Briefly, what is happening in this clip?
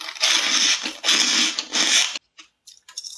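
Close-up crunching of soft, crumbly freezer ice being bitten and chewed.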